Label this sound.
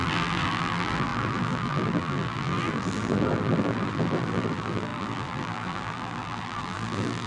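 traffic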